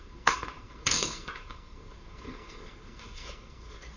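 Packaging being opened and handled by hand: a sharp snap about half a second in, then a louder, short crackling rustle at about a second, followed by faint rustling.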